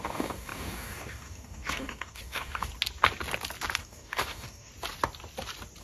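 Footsteps on leaf litter and dirt, a scattered series of short crackles and snaps, with soft rustling of gear being handled at first.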